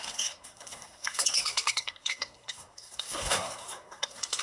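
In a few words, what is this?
budgerigar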